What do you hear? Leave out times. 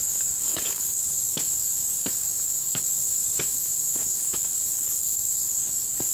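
Steady high-pitched drone of an insect chorus.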